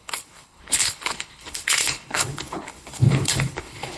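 Clear plastic shrink-wrap film being torn and peeled off a laptop's cardboard retail box: an irregular run of crinkles and crackling tears, loudest a little past three seconds in.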